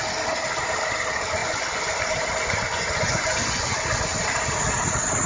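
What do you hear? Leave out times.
Paddle aerator (model HX-1.5, 1.5 kW electric motor) running in a river, its four paddle wheels churning and splashing the water steadily, with a steady motor hum underneath.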